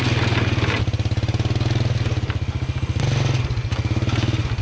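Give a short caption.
Motorcycle engine running steadily while riding.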